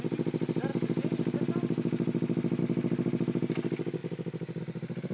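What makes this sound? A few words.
motorcycle exhaust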